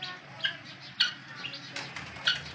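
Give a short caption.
Aviary birds giving short, sharp calls, about eight of them at uneven intervals, with a brief flutter of pigeon wings.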